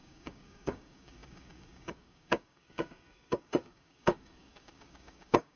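Chalk tapping against a blackboard as words are written: faint, sharp, irregular taps, about nine in six seconds.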